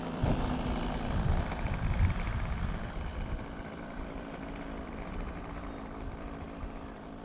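OS 25FX two-stroke glow engine of an RC model airplane running steadily at low throttle while the plane taxis, fading out near the end.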